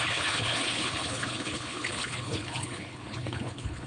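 Coconut milk poured in a thin stream into a hot wok of simmering baby octopus adobo, with a hiss from the pan that fades gradually and a few faint pops.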